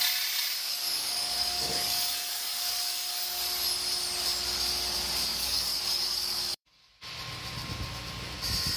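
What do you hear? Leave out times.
An electric hand drill runs steadily, turning a cutter in a cylinder head's valve seat.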